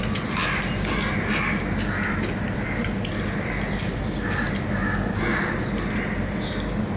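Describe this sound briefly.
Close-up eating sounds: crunching bites of raw cucumber slices and chewing, with sharp clicks of fingers and food against stainless steel plates, over a steady low hum.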